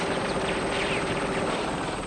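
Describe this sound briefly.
Aérospatiale Gazelle helicopter running steadily.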